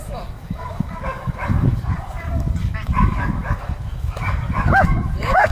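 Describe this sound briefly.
German shepherd barking.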